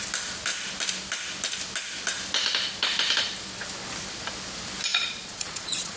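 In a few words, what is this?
hammer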